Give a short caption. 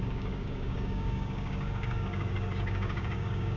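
Fendt Farmer 410 Vario tractor's four-cylinder diesel engine running steadily at constant speed. A few thin, higher whines come and go over the engine note.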